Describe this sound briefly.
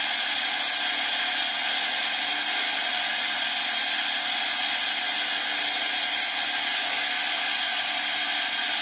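Motor-driven grinding wheel sharpening the teeth of a sawmill band saw blade.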